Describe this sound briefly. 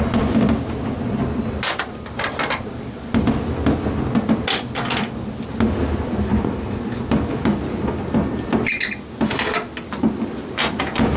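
Aerial firework shells bursting in a display: a run of irregularly spaced bangs, each trailing a short echo, over a steady low rumble.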